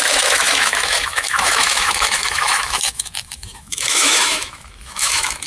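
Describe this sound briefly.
Dry granular bait poured from a bowl into the plastic hopper of a bait boat.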